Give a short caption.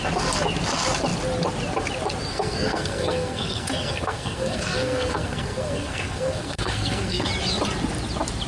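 Domestic hens clucking quietly in short, separate calls, with a few higher chirps and scattered faint clicks.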